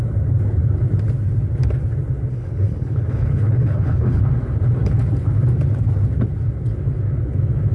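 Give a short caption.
A car driving slowly on a wet gravel road, heard from inside the cabin.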